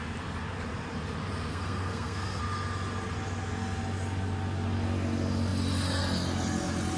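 An engine running with a steady low hum that grows a little louder in the second half.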